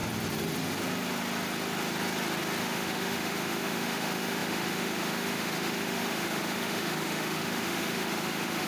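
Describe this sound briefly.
Cold start of an Einhell BT-PG 5500/1 generator's single-cylinder four-stroke engine on its electric starter: the starter whines, the engine catches and runs steadily.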